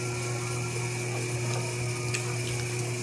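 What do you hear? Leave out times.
Scattered small cracks and clicks of cooked peanut shells being split and peeled open by hand, over a steady low electrical hum.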